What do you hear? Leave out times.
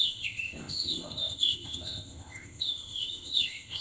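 Bird-like chirping: groups of short, high, falling chirps repeating in a regular loop, over a faint steady high tone.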